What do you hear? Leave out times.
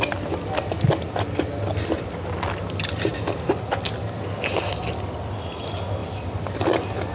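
Close-miked chewing and wet mouth smacks of a person eating chicken gizzard and liver curry with rice. Irregular clicks run throughout.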